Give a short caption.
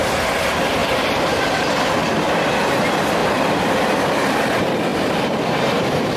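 Freight train of boxcars rolling past close by.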